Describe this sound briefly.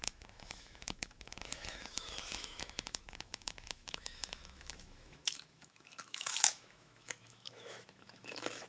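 Close-up crunching.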